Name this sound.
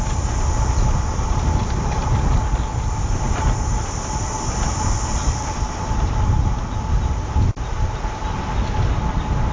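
wind noise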